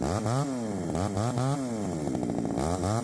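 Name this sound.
chainsaw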